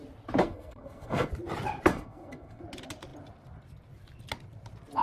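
A power drill's whir cuts off right at the start. It is followed by four knocks and a few light clicks of wood and tools being handled on a workbench, the last knock, about two seconds in, the loudest.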